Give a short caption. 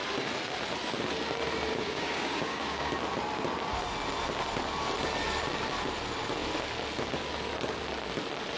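Fireworks going off in a dense, continuous string of pops, bangs and crackles.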